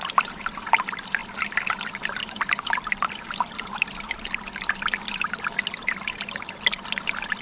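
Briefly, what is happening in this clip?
Water trickling and splashing over rocks: a steady rush full of many small, quick splashes.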